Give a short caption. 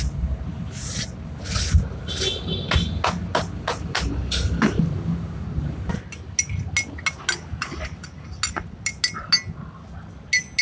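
A metal spoon stirring coffee in a ceramic mug, clinking against the inside in quick, irregular taps. It is preceded by a handful of sharper single knocks and rustles.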